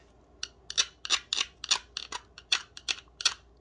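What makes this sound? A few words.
metal pick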